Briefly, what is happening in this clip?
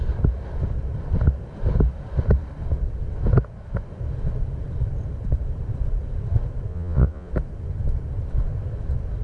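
Wind buffeting a rider-mounted action camera's microphone as a racehorse runs on a dirt track.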